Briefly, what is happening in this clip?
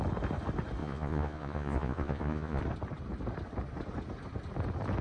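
Heavy diesel machinery running steadily: a dump truck's engine working as it raises its bed and tips a load of dirt, with a bulldozer behind it. Wind buffets the microphone throughout.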